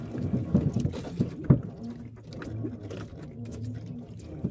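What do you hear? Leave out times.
A fishing handline being hauled in hand over hand on a small boat: a low rumble under irregular knocks and clicks, with a few sharp thumps standing out.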